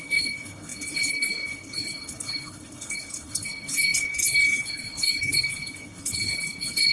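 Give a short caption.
Garden work.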